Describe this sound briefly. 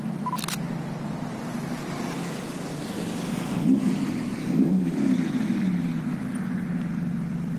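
Ferrari Roma's 3.9-litre twin-turbo V8 running at low revs while the car creeps along.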